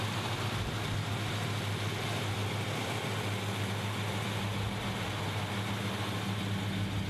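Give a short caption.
1981 Chevrolet Camaro Z28's V8 idling steadily, with no revving.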